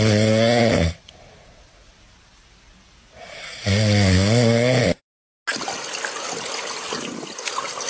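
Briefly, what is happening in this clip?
A sleeping grey cat snoring.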